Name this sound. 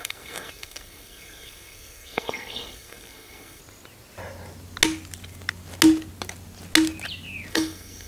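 hatchet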